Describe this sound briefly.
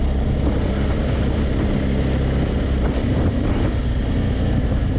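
BMW R1250GS Adventure's boxer-twin engine running steadily as the bike rolls along a dirt track, with occasional knocks.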